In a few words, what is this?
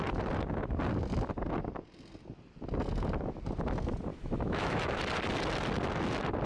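wind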